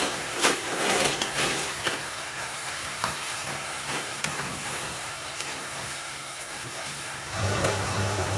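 Sliced onion, bell peppers, corn and mushrooms sizzling faintly in oil in a frying pan, with small scattered crackles. A steady low hum comes in near the end.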